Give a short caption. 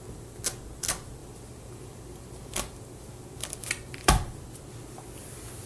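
Dog gnawing and tearing at a cotton rope toy: a handful of sharp clicks and snaps.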